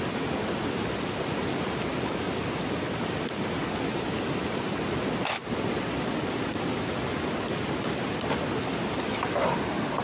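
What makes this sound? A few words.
knife chopping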